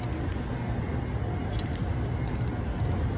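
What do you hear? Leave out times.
Backyard ambience: a steady low rumble, with a few faint, short, high-pitched bird chirps scattered through.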